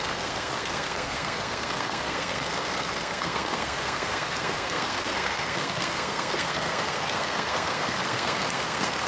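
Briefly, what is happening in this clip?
Steady rain falling on a parked car, with many small drop ticks over an even hiss.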